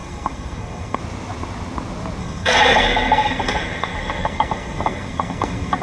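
A tennis ball striking the chain-link fence close by, about two and a half seconds in: a sudden loud metallic rattle that rings and dies away over a second or so. Faint scattered pops of other balls being hit are heard around it.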